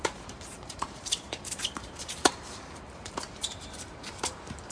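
Tennis balls struck by rackets and bouncing on a hard court during a rally: a series of sharp pops, roughly one a second, the loudest about two and a half seconds in.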